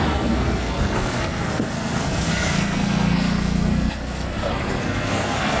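Motor vehicle engines running close by, a steady low drone, with a humming tone that swells between about two and a half and four seconds in.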